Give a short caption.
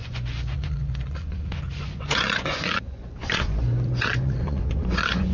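A person's short, breathy vocal noises, heard several times in a car cabin, over a steady low hum of the car running.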